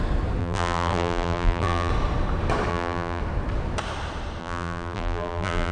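Badminton rackets striking a shuttlecock back and forth in a rally: several sharp smacks about a second apart, the loudest trailing a short echo.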